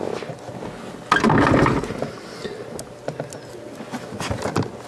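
Hands working a blower motor into its housing under a van's dash, with light clicks and scraping of parts and one loud clatter about one and a half seconds in.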